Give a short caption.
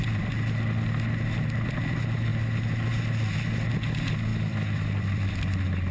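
Onboard sound of a moving motorcycle: the engine running steadily under way, its pitch changing a few times as the revs change, over a constant rush of wind and road noise.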